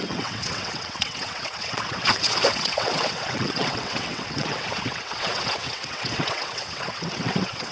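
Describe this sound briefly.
Small lake waves lapping and washing onto a sandy shore close to the microphone, with wind buffeting the microphone.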